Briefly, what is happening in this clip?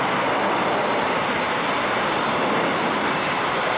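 Boeing 767 jet airliner's engines on its landing rollout, a steady rushing noise with a high whine.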